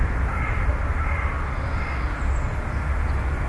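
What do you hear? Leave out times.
Rolls-Royce Camargue's 6.75-litre V8 idling with a steady low rumble.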